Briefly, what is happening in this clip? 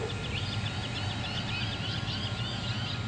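Outdoor ambience full of rapid high chirping. Under it runs a faint, steady whine, which fits the ultra-micro RC warbird's small electric motor flying at reduced throttle.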